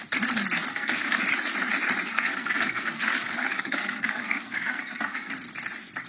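Audience applauding, a steady patter of many hands that dies away near the end.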